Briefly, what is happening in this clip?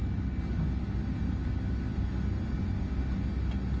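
Boeing 757-200's Pratt & Whitney turbofan engines at takeoff power during the initial climb, heard inside the cabin as a loud, steady rumble with a constant engine drone over it.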